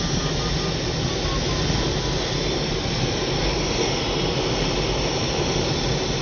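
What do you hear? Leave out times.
Steady rush of airflow and rumble inside a Duo Discus glider's cockpit during an aerotow takeoff, with the tow plane's engine droning ahead.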